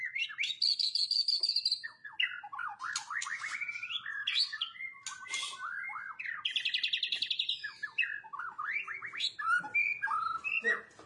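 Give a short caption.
White-rumped shama (murai batu) singing loudly in an energetic, aggressive fighting-style delivery: a fast run of varied phrases, rapid trills, buzzy rattles and sharp whistles.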